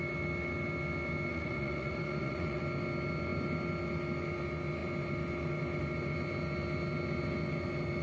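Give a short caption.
Aircraft engine running steadily, heard from on board: a constant rumble with several steady whining tones on top.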